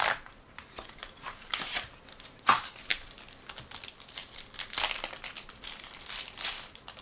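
Black plastic wrapper of a trading-card pack crinkling faintly as it is handled and pulled open, in scattered rustles with a sharp tick about two and a half seconds in.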